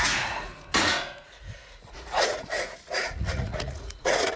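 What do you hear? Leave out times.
Scrap metal being handled: a length of sheet-metal channel picked up off gravel and loaded into a car boot of metal shopping trolleys and strips.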